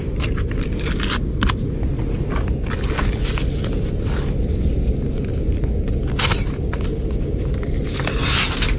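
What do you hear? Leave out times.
Aluminium foil tape being peeled and pressed onto a leaking duct to seal it: a string of crinkling clicks and scrapes.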